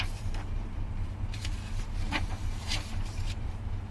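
Steady low hum of a ship's machinery, with short papery rustles as pages of a ring-binder of wiring diagrams are turned and handled.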